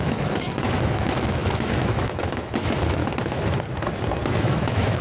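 Aerial fireworks shells bursting in quick succession: a dense run of booms and crackles over a continuous low rumble.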